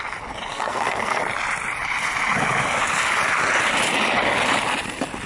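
A child sliding down an icy snow slide: a long scraping hiss that builds over about a second, holds, and fades out near the end.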